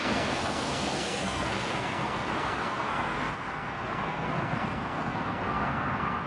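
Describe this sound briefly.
Jet engines of a British Airways Boeing 747-400, its four Rolls-Royce RB211 turbofans, on low final approach.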